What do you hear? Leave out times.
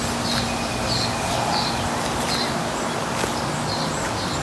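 Backyard ambience of small birds chirping again and again over a steady low hum.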